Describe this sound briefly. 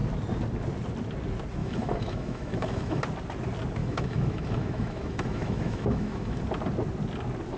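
Vehicle driving on a rough gravel mountain road: a steady low rumble with scattered knocks and clicks from the rough surface.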